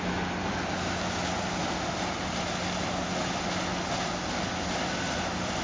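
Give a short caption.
Steady low hum of a boat's engine running, under wind and water noise.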